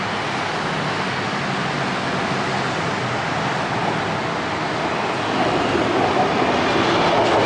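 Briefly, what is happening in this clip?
BTS Skytrain electric metro train running on its track, wheels on rail.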